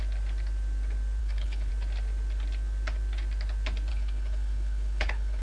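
Computer keyboard being typed on: irregular runs of key clicks with a few sharper keystrokes, over a steady low hum.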